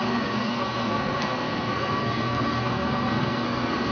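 Steady mechanical hum and whir of running machinery, holding a few fixed tones at an even level throughout.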